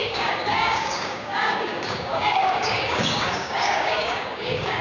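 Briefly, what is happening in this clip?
Basketball bouncing on a gymnasium hardwood court during a game, as repeated short thuds, with people's voices talking throughout.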